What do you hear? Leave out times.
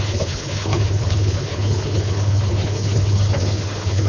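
Cooking oil poured into a non-stick wok.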